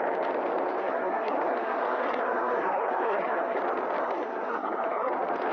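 Steady rushing roar of a formation of Red Arrows BAE Hawk jets passing overhead, with a faint high whine in the middle.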